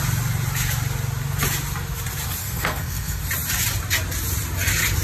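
Steady low hum of running workshop machinery with a fine even pulse, with a few light clicks and taps over it.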